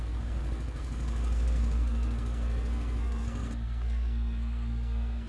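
A steady low engine-like rumble with a constant hum; about three and a half seconds in, the hiss above it drops away abruptly.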